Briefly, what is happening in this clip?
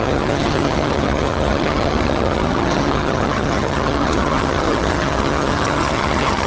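Steady rush of river water running over a shallow riffle, with some wind rumble on the microphone.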